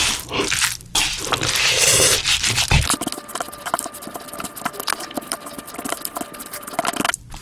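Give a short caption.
Spicy squid bibimbap being mixed in its bowl.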